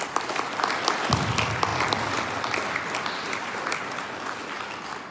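Audience applauding, dying away near the end, with a brief low thump about one and a half seconds in.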